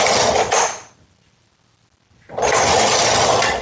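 Silver Reed knitting machine carriage pushed across the needle bed for two short-row passes, each a rasping slide of about a second and a half with one sharp click in it. The second pass starts about two and a half seconds in, after a silent pause.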